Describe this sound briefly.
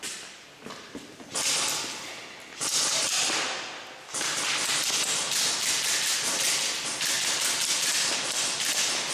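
Airsoft guns firing, a rapid, hissy rattle of shots. There are several short bursts.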